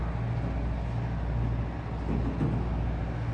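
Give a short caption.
Steady low drone of an engine or machine running, unchanging throughout.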